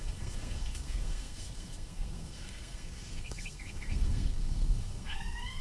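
A steady low rumble on the microphone, with scattered short high chirps, then near the end a single drawn-out canine whine or howl, rising slightly and then held.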